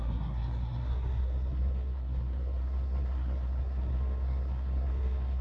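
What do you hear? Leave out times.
The diesel engine of a 1984 Peterbilt 362 cabover, just fired up, running at a steady idle.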